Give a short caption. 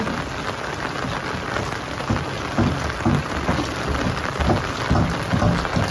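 Steady rain falling.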